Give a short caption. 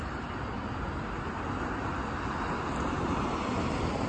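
Street traffic: cars driving through an intersection, a steady low rumble of engines and tyres.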